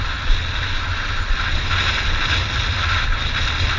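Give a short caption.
Honda XR600 enduro motorcycle being ridden, its air-cooled single-cylinder four-stroke engine running steadily under wind noise on the microphone.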